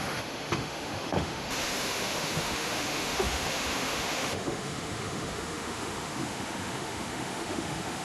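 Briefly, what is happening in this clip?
Steady rush of flowing water from small waterfalls and a rocky stream, changing abruptly in tone a couple of times.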